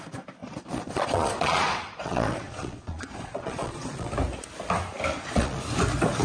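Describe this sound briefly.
Cardboard box and packaging being handled.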